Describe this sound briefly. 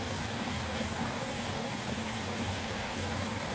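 Small rock-garden waterfalls: water spilling in thin cascades over rocks into shallow pools, a steady rush and trickle.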